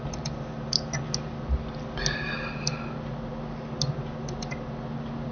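Scattered computer mouse clicks and key presses, about a dozen, irregularly spaced over a low steady hum. A soft thump about one and a half seconds in, followed by a brief squeak.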